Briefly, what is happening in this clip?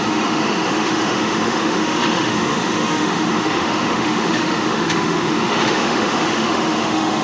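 JCB 3DX backhoe loader's diesel engine running steadily under load while the backhoe digs.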